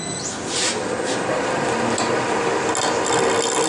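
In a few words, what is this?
wood lathe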